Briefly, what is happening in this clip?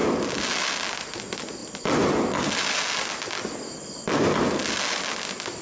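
Blackboxx Rápido 25-shot, 30 mm firework cake firing.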